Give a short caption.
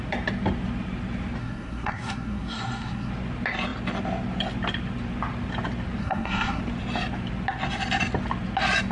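Pampered Chef knife chopping jalapeño peppers on a cutting board: irregular sharp taps of the blade on the board with some scraping.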